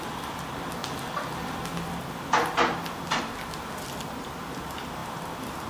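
Piping bag of cream cheese frosting being squeezed, giving three short rustling squelches about two and a half to three and a half seconds in, over faint room tone.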